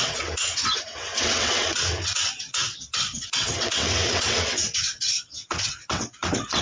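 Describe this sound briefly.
A hammer pounding repeatedly at an uneven pace, each blow a sharp knock with a metallic clink.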